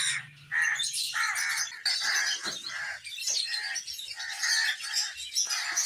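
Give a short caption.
Crows cawing.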